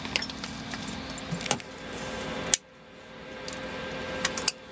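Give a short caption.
Many short clicks, knocks and metallic clinks from flight gear, straps and the helicopter's fittings being handled, over a steady low hum; the sound breaks off and changes abruptly several times.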